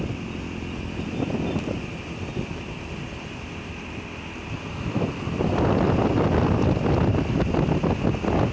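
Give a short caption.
Wind buffeting the microphone of a moving vehicle, with engine and road noise underneath.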